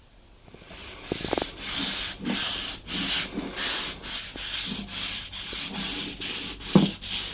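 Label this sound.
sandpaper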